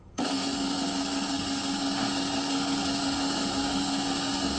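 A power tool's electric motor running steadily at one constant speed, starting abruptly about half a second in.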